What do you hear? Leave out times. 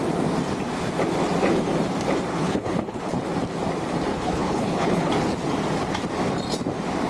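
Steady, loud rumble and rattle of a beam trawler's engine and working machinery.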